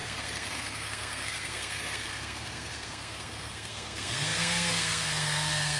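Excavator diesel engine running, then revving up about three and a half seconds in and holding at the higher pitch.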